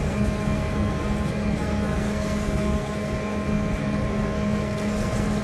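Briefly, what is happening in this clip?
Fendt tractor engine running at a steady speed, a constant hum with fixed tones, while the grain bag extractor's auger is folded down. A couple of faint ticks come through.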